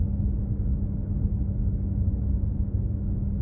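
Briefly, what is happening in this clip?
Container ship's machinery running.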